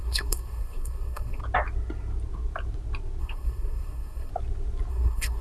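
Close-miked chewing of soft fruit jelly: scattered wet clicks and smacks over a steady low hum.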